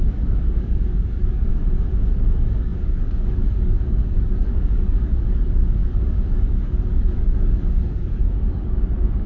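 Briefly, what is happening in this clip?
Steady low rumble and hum of the car ferry MV Armorique's engines and machinery as the ship comes into port.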